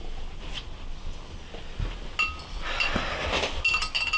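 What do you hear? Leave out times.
Metal spoon clinking against a ceramic bowl.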